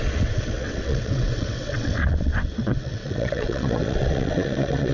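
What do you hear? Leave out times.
Underwater recording.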